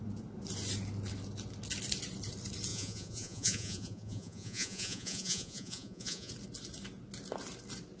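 Dry, papery garlic skins crackling and tearing as cloves are peeled by hand: a faint string of irregular soft crinkles.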